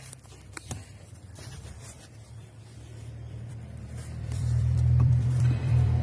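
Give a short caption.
Cabin air filter scraping and knocking against its plastic housing as it is pushed into place by hand.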